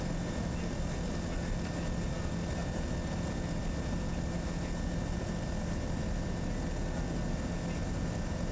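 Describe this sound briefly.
Land Africa ultralight's engine and propeller running steadily at takeoff power, heard from the open cockpit as a constant loud drone with a rushing noise, through the takeoff roll on a grass strip and into the climb-out.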